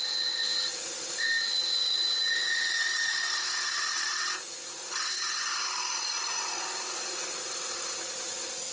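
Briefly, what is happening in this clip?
CNC mill drilling lug bolt holes in a cast iron brake rotor, under a steady hiss from the coolant nozzles.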